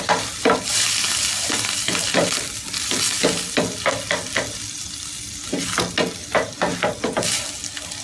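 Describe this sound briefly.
Minced garlic and small dried shrimp sizzling in oil in a stainless steel frying pan. A wooden spatula scrapes and knocks against the pan many times as they are stir-fried, with a few short pauses, and is kept moving so the garlic does not burn.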